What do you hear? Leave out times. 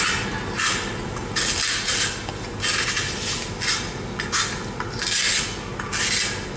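Carrot being twisted through a hand-held stainless steel spiral slicer, its blade shaving the carrot into spirals.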